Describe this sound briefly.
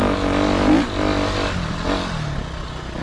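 Dirt bike engine revving up and down as it is ridden over a rutted trail, heard from on the bike, with short knocks and rattles from the bumps.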